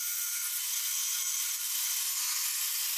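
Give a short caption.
Red Bauer angle grinder cutting into the steel seam of a car's radiator support, a steady high-pitched grinding.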